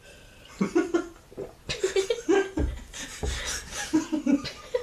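People laughing in broken, breathy bursts that break out about a second in, with a few low bumps around the middle.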